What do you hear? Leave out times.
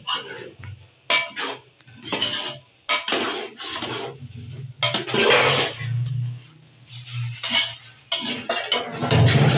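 Metal spoon stirring and scraping inside a steel cooking pot, with irregular clinks of utensils against the pots.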